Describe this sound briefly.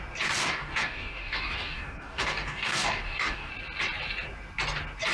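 Scratchbuilt Newcomen atmospheric steam engine, made from plumbing parts, working through its cycle.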